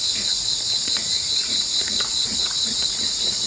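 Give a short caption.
A steady, high-pitched chorus of insects with a fast pulsing trill, running without a break.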